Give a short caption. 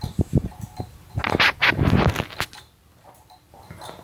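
Dr Woodward's gearless pendulum clock ticking with faint, evenly spaced ticks from its movement.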